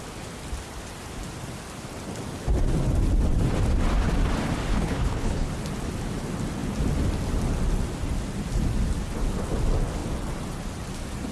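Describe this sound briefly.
Steady heavy rain with thunder.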